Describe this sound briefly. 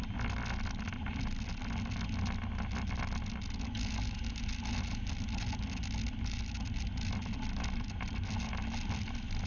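Side-by-side UTV engine running steadily as the vehicle drives over a rough, rocky trail, with frequent short clicks and knocks from the rough ground and the body rattling.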